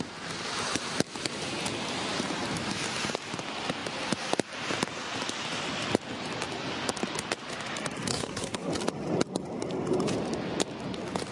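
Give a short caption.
Rain falling steadily, with many sharp clicks of drops striking close to the microphone.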